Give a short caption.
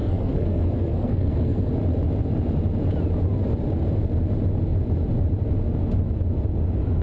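Twin-turbo flat-six of a 1988 RUF CTR 'Yellow Bird' heard from inside the cabin, running hard on a race track. The pitch climbs through the gears and drops back at each upshift.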